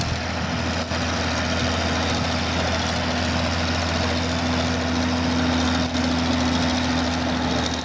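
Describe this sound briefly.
1966 Case 930 Comfort King's six-cylinder diesel engine running steadily as the tractor is driven along.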